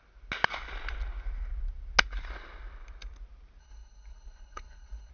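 Several shotgun shots from a line of guns. Two come in quick succession about half a second in, the loudest a little after two seconds, and fainter, more distant shots follow later, each echoing briefly. A low rumble of wind sits on the microphone underneath.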